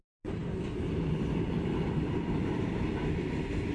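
Passenger train running on the rails, a steady rumble with no pauses, cutting in after a brief gap of silence.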